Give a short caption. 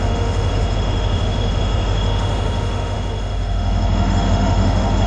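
A WDP4D diesel-electric locomotive's EMD 16-cylinder two-stroke engine running, heard inside the cab at low speed: a steady drone with several held tones.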